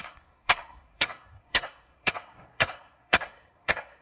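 A hand axe striking wood in a steady rhythm: eight sharp, ringing cracks, about two blows a second.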